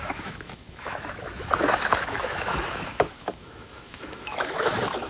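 Hooked largemouth bass thrashing and splashing at the water's surface as it is played to the boat. There is a burst of splashing about one and a half seconds in and another near the end, with two sharp knocks in between.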